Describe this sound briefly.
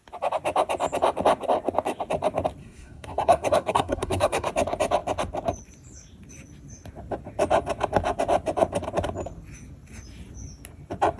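A coin scratching the coating off a scratch-off lottery ticket's bonus spots, in five bursts of rapid rasping strokes with short pauses between, one burst per spot uncovered.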